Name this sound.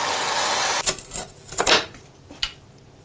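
propane torch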